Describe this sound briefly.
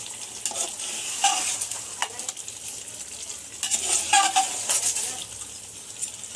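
A spoon stirring chicken masala and yogurt in a metal pot on the stove, scraping and clinking against the pot over a steady sizzle of frying.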